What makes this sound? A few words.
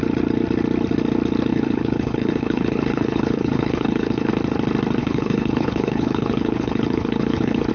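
outboard motor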